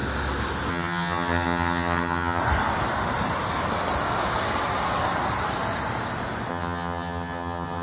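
Steady background rush of wind and street traffic, with a short run of high bird chirps about two and a half seconds in, lasting under two seconds.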